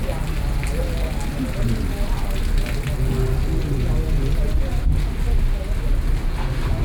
Zhongzheng S. Rd., Luodong Township - Rainy Day
Rainy Day, Went out from the hospital after hospital building to another building, Zoom H4n+ Soundman OKM II